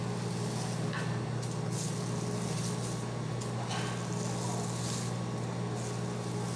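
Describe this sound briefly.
Steady low hum.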